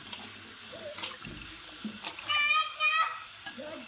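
Tap water running and splashing into a steel bowl as hands rub and wash cut pieces of rohu fish. A high-pitched voice calls out briefly, twice, about two and a half seconds in.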